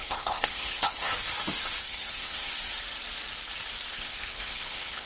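Oil sizzling steadily in a hot pan of frying shrimp as sliced portobello mushrooms are tipped in from a bowl, with a few light taps in the first second.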